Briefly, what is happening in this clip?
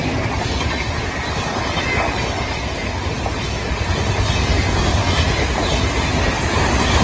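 Express passenger train's coaches running through at speed, a steady rumble of wheels on the rails.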